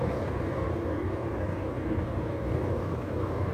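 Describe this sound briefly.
Heavy truck's diesel engine running steadily.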